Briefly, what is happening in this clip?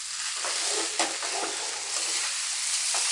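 Tempering sizzling in oil in a kadai as leftover tamarind rice is added and stirred through with a steel spoon, the spoon scraping the pan in short strokes over a steady sizzle.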